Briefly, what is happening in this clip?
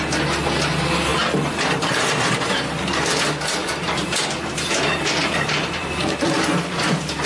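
Crawler excavator's diesel engine running steadily, with irregular crunching and clattering of broken brick and concrete as the bucket digs into and drops the rubble.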